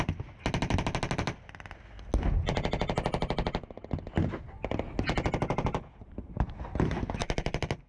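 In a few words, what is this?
machine gun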